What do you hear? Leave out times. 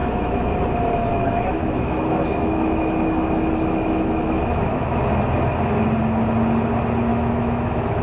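Diesel railbus heard from inside the passenger cabin, engine running under load with a low rumble and a tone that climbs slowly as the car pulls away from a station platform and gathers speed.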